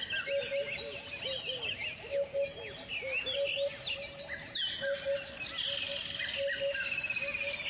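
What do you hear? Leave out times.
Wild bush chorus of many birds chirping and calling.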